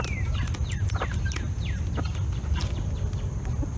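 Chickens clucking and calling with short falling chirps, mixed with sharp clicks of kitchen scissors snipping through a hen's flight feathers.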